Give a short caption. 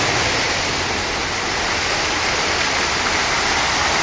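Fountain water falling down a wall into its stone basin, a steady splashing rush.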